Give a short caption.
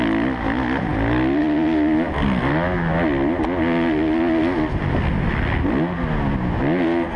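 Kawasaki KX450F four-stroke single-cylinder motocross engine heard up close from an onboard camera, revving up and dropping back again and again as the rider accelerates, shifts and backs off through the track's sections.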